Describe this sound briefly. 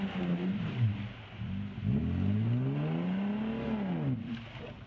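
Off-road 4x4's engine revving hard in repeated surges as it is driven over rough ground, the pitch climbing and falling again several times.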